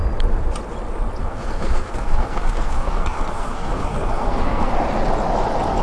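Magicycle cruiser e-bike's fat tyres rolling and crunching over gravel and sand, a dense crackling noise, with low wind rumble on the chest-mounted microphone.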